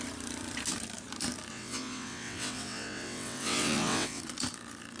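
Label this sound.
spinning top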